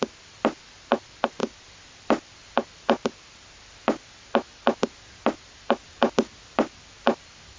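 Light tapping footsteps of a dancer stepping through ballet steps: about twenty short, sharp taps in an uneven rhythm, some in quick pairs or triplets.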